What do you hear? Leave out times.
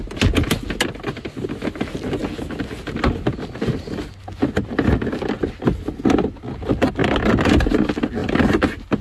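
Irregular clicks, knocks and rustling from hands handling and refitting plastic steering-column trim, with clothing brushing close to the phone's microphone.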